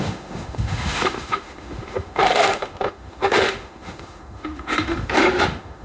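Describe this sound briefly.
Seashells clinking and knocking against a clear glass jar as the jar is tipped and handled.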